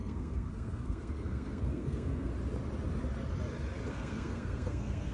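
A steady low rumble of vehicle noise.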